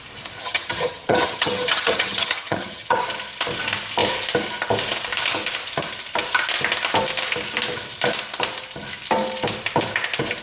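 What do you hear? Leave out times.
Mustard seeds, urad and chana dal and curry leaves sizzling in hot oil in a non-stick frying pan, with frequent sharp crackles, while a spatula stirs and scrapes them around the pan.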